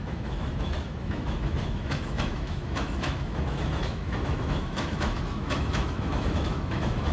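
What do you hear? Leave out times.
R68 subway train pulling out of an elevated station, its wheels clicking and clattering over the rail joints.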